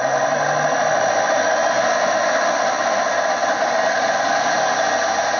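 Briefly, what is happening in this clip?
1966 Hitachi 1.5 hp three-phase lathe motor run up on a VFD, running with a loud groan from its bearings, which the owner believes are shot, with a flat spot.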